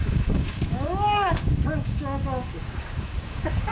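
A person's wordless vocal sound, drawn out and arching up then down in pitch, followed by a shorter second call, over a steady low rumble.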